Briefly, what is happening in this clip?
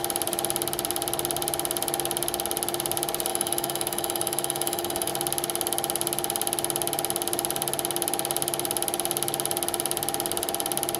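Steady mechanical whir and hum of an 8mm film projector running.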